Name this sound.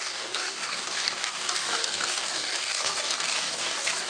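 running water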